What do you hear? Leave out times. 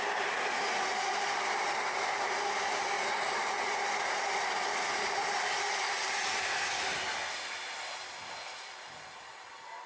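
Class 66 diesel freight locomotive, with its two-stroke V12 engine, approaching and passing at speed with a long train of empty container flat wagons.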